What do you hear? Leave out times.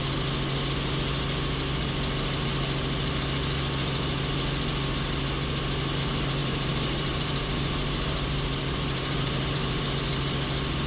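Helicopter running steadily: a constant loud drone of engine and rotors with a strong low hum, unchanging throughout.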